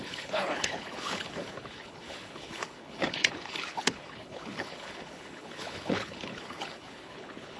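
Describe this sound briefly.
Water lapping against a small fishing boat's hull, with wind on the microphone and scattered knocks and clicks throughout.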